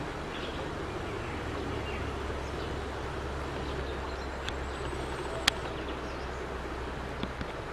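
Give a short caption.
Steady outdoor woodland ambience, an even hiss with a few faint high bird calls.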